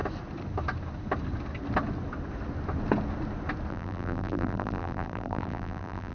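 A 2020 Toyota RAV4 XLE driving over a rough dirt trail, heard from inside the cabin: a steady low rumble with irregular knocks and clicks from bumps and rattles, the sharpest about two and a half seconds in.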